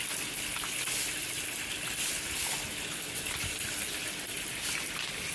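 Water running into the drum of an LG top-loading washing machine as it fills: a steady splashing hiss with a faint steady hum under it, and a few light clicks.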